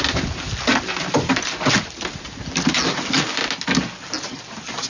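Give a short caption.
Cartridges being loaded one at a time into a gun's magazine: a string of small, irregular clicks.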